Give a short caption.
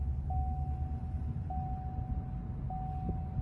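Car cabin on the move: low road and engine rumble.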